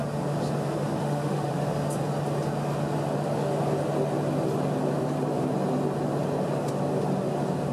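Steady cabin drone of a Bombardier Dash 8-400 turboprop taxiing, its Pratt & Whitney PW150A engines and propellers running at low ground power, with a constant low hum under it.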